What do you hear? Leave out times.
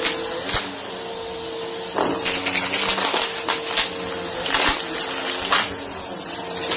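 Bissell upright vacuum cleaner running on carpet with a steady motor whine, surging loudly with rushing and crackling as it sucks up crunchy debris.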